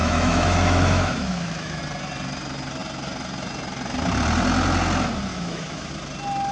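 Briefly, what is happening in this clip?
Diesel engine of an Isuzu Elf NMR 71HD dump truck carrying a heaped, heavy load, running with a rough clatter and revving up and down several times as the truck moves.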